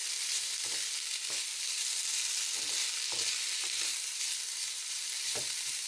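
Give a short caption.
Julienned potato strips frying in hot oil in a frying pan, a steady sizzling hiss, while a metal spatula stirs them with irregular scrapes and taps against the pan.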